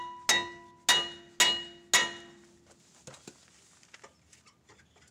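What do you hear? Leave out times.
Hammer blows on a cast-iron rear brake rotor to break it free of the hub: five hard strikes, each ringing like a bell.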